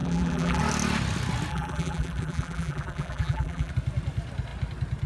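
Motorcycle engine running close by. It swells to its loudest about half a second in, then settles into a low, rapid, even putter.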